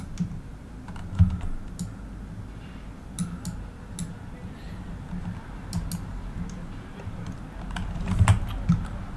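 Irregular clicks of a computer mouse and keyboard keys, with a couple of duller thumps about a second in and near the end.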